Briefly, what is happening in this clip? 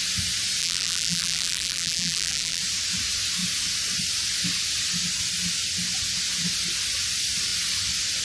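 Compressed-air paint spray gun spraying, a loud steady hiss of air and atomised paint.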